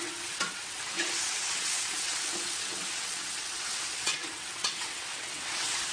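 Oil sizzling steadily in a wok as aromatics and chili bean paste are stir-fried over low heat to fry out the red oil. A spatula scrapes through the mixture and knocks sharply against the wok a few times.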